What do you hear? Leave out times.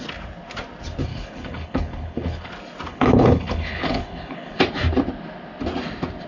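Small clicks and taps of plastic OO gauge flex track being snipped with side cutters and handled on a wooden baseboard.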